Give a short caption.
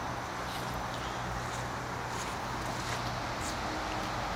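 Steady hiss of rain falling.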